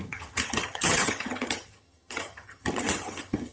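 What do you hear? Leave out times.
Rapid clicking, rattling and rustling from hands handling a bag of turtle pellet food as it is got ready for feeding.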